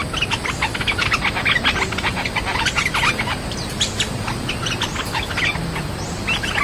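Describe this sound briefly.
Bulbuls chattering and calling in repeated bouts of rapid notes, with quieter spells between the bouts.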